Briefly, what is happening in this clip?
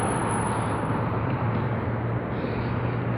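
Road traffic: a steady rush of passing vehicles that swells early and eases off.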